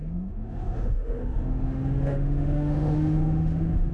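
Car engine heard from inside the cabin under hard acceleration: the revs climb quickly at the start, then hold a steady, slowly rising note.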